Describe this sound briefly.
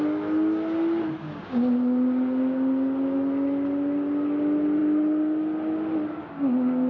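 Porsche 997 GT3 flat-six engines at full throttle on track: one car accelerates hard through the gears.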